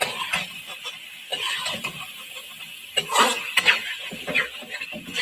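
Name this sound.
spoon in wok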